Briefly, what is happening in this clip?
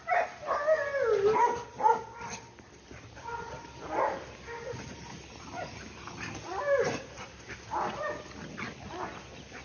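Dogs barking and whining during rough play, in short pitched calls that bend up and down.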